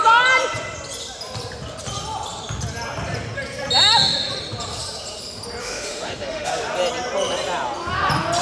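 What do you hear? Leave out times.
Basketballs bouncing and sneakers squeaking on a hardwood gym floor.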